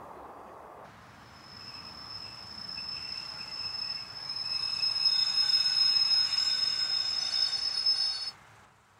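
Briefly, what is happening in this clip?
Diesel multiple-unit trains passing: first a rumble with rapid wheel clicks over the rail joints.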